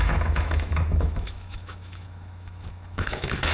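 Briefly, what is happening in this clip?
A deck of cards being shuffled by hand.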